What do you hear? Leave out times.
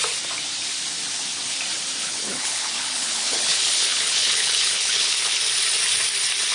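Tilapia frying in hot oil in a pan, a steady loud sizzle as the fish are turned with chopsticks.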